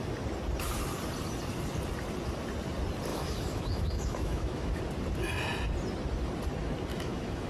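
Wind rumbling on the microphone, with a few short bird chirps around the middle.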